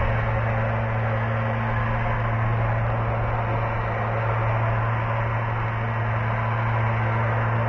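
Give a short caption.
Steady low electrical hum with a weaker higher tone and a background hiss.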